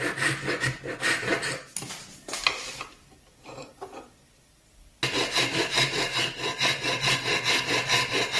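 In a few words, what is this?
file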